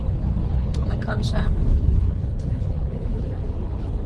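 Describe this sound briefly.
Steady low engine and road rumble inside the cabin of a moving coach bus.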